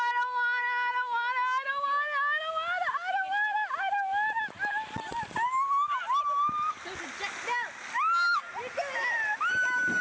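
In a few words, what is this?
woman squealing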